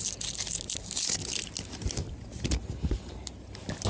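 Plastic sweet wrapper being torn open and crinkled, the rustling dying away after about a second and a half and leaving a few soft clicks.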